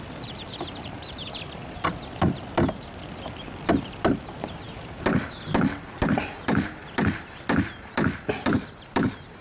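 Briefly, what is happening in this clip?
Claw hammer driving nails into wooden planks: runs of quick blows, a short lull.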